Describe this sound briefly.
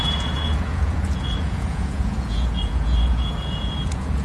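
Steady low background rumble.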